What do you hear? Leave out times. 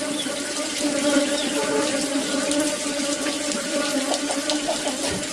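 A few knocks and clicks.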